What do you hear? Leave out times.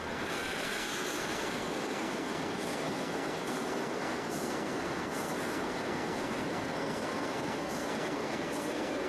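Subway train running on the rails.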